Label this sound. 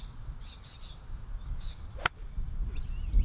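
golf shot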